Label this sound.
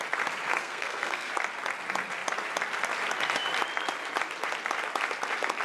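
applause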